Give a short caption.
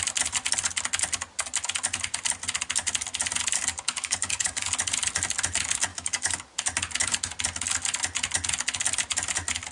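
Fast, continuous typing on a CM Storm Quickfire Stealth mechanical keyboard with clicky Cherry MX Green switches and tall Signature Plastics SA-profile keycaps: a dense stream of key clicks broken by a few short pauses.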